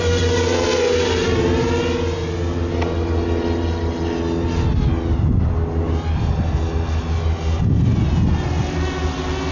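Walkera F210 racing quadcopter's electric motors and propellers whining in flight, the pitch gliding up and down with the throttle. Loudest about half a second in, as it passes close.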